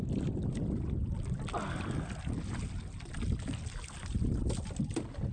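Wind rumbling on the microphone over water splashing beside a small boat as a fishing net and its float are hauled in, with scattered knocks and clicks.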